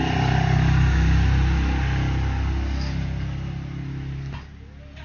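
A motor vehicle's engine running, growing louder and then fading, before dropping away abruptly about four seconds in.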